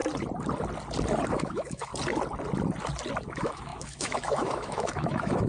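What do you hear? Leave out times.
Kayak paddle strokes splashing in the water, with dripping and small irregular clicks and knocks.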